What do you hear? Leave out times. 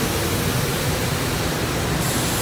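SEPTA Silverliner IV electric multiple-unit train at the platform.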